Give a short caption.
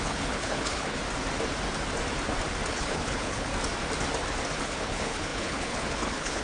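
Steady rain falling, an even hiss with a fine patter of drops that does not let up.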